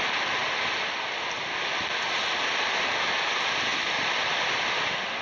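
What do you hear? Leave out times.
Wind rushing over the microphone of a descending paraglider, swelling and fading.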